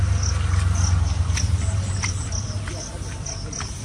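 Insects chirping in a regular pulse, a short high chirp about every half second, over a low rumble that eases after about three seconds. There are a few faint clicks and splashes from hands working seedlings into wet paddy mud.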